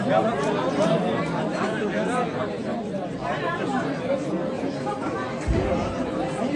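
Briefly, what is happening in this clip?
Chatter of a large seated crowd of men, many voices talking at once with no single voice standing out.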